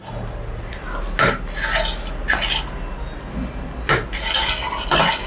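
A spoon stirring liquid payasam in a cooking pot, scraping round the pot with about four sharp clinks against its side.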